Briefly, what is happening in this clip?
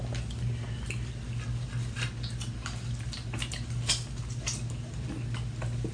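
People chewing smoked turkey leg and licking sticky sauce from their fingers: scattered soft mouth smacks and clicks over a steady low hum.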